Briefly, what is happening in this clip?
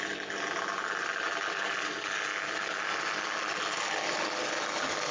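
Small electric motor of a motorised OO-scale model tram (Corgi Blackpool tram fitted with a Bec-Kits drive) running, with its wheels rolling on the rails as a steady whirr.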